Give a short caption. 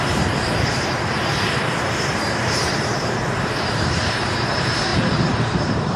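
Military transport helicopter's turbine engines running steadily, a loud continuous rush with a high whine over it, with crowd voices underneath.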